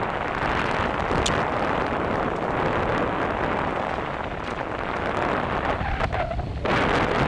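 Wind rushing over an on-board camera's microphone as a mountain bike descends a dirt singletrack at speed, mixed with the rumble and rattle of the tyres and bike over the trail. The rush eases briefly about five and a half seconds in, then comes back.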